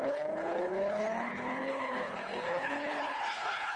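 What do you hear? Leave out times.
Tires squealing loudly as a Ford Mustang drifts sideways, the screech wavering up and down in pitch.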